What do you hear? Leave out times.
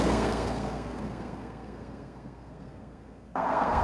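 A new Volkswagen Beetle driving past on an open road.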